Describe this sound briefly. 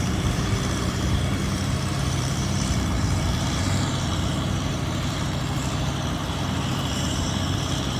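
Diesel tractor engines running steadily under load as a Kubota M108S four-wheel-drive tractor hauls a rice-laden Kubota RT140 two-wheel tractor through deep mud.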